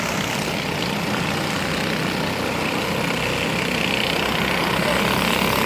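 A field of junior sprint cars' small engines running together in a steady drone as the cars circle the dirt track.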